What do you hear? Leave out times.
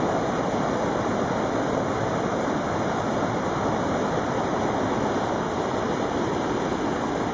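Rushing water of a steep mountain torrent pouring over boulders and small cascades, a loud, steady rush of white water.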